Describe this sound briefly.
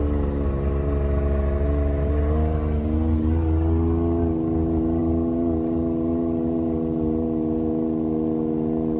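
Side-by-side UTV engine running steadily at a slow trail pace, heard from on board.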